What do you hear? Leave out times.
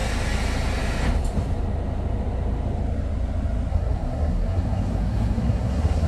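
Cabin noise aboard a moving Mercedes-Benz O-500MDA city bus: a steady low engine and road rumble whose pitch shifts as the engine revs change.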